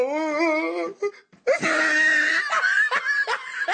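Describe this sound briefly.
A person laughing hysterically.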